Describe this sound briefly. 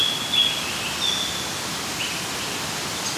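Forest ambience: birds chirping and trilling over a steady outdoor hiss.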